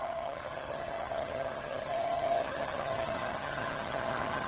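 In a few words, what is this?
police siren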